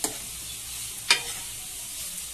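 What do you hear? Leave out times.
Grated carrots frying in ghee on low flame in a nonstick pan, a steady sizzling hiss, while a steel ladle stirs them. A few sharp clicks of the ladle against the pan stand out.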